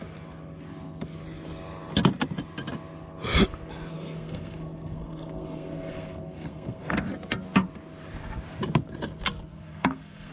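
Scattered knocks and clatters of hands, fish and landing net against a plastic fishing kayak and its gear, over a steady low hum.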